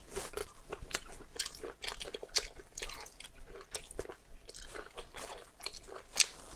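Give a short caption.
Close-up eating of spicy cooked snails.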